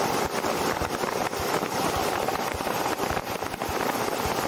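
Steady cockpit noise of a Cessna 172 on short final, its engine and propeller heard as an even hiss with faint crackle through the headset recording, between radio calls.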